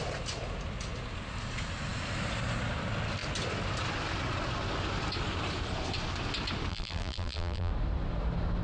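A car on the move: steady engine and road rumble, with a scatter of sharp clicks and knocks in the middle, and the rumble growing louder near the end.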